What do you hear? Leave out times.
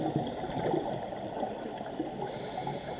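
Muffled underwater sound from a diver's GoPro camera in its waterproof housing: a continuous low gurgling of water and scuba bubbles.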